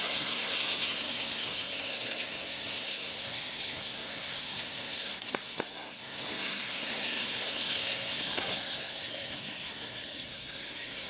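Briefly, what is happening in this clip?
Battery-powered toy train running on plastic track: a steady, noisy rattling whir of its small motor and wheels with scattered clicks.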